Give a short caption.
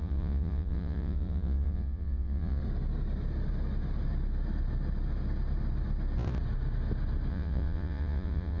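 Steady engine and traffic noise heard from inside a car's cabin in slow, congested traffic.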